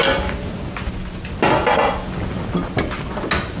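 A metal ladle knocking and scraping in a metal saucepan of béchamel sauce: a few scrapes and sharp separate clinks.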